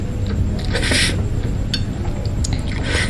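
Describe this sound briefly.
Spicy instant noodles in broth being slurped in several short noisy pulls, with chewing and metal chopsticks clinking against the bowl.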